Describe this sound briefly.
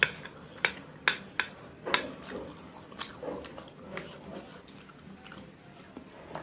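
A person eating instant fried noodles: wet chewing and slurping.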